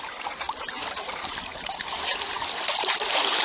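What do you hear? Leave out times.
Water lapping and trickling.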